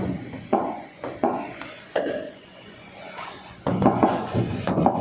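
Scratchy handwriting strokes: a few separate strokes in the first two seconds, a quieter lull, then a quicker run of strokes near the end.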